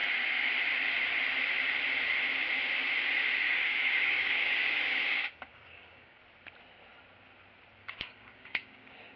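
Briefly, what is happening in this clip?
Garden-hose spray wand spraying water into a plastic bucket of worm castings, mixing compost tea.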